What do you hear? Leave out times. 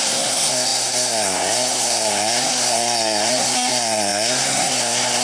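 Stihl two-stroke chainsaw running at high revs while cutting a water oak log; the engine pitch sags and recovers several times as the chain takes the load and eases off. It pulls through the wood well without bogging down.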